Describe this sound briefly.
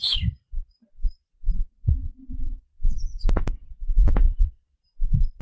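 Wind buffeting the microphone in irregular gusts.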